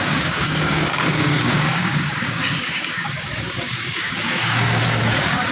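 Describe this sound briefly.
Steady background noise of motor-vehicle traffic.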